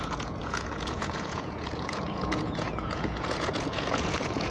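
Clear plastic bag crinkling and rustling, with the cardboard box being handled, as an amplifier wrapped in the bag is worked out of its box. A few sharper clicks come near the end.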